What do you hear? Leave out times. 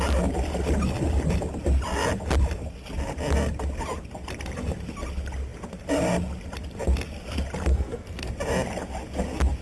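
Outrigger canoe moving through ocean chop: water rushing and slapping against the hull over a steady low rumble.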